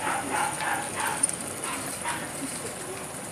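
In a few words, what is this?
dog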